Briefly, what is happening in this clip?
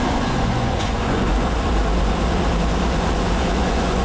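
The engine of an MSRTC bus running on the road, heard from inside the driver's cabin, its pitch rising and falling as the bus speeds up and changes gear.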